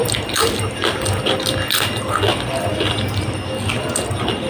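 Close-up eating sounds: chewing a mouthful of rice congee and potato chips, with several sharp crunches and clicks, the loudest about two seconds in.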